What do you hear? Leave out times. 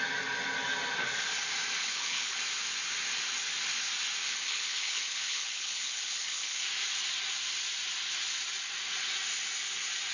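Vintage railway carriages rolling slowly past.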